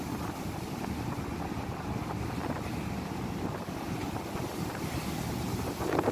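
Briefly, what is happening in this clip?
Gale-force wind buffeting the microphone on a ferry's open deck, with louder gusts several times, over a steady low rumble.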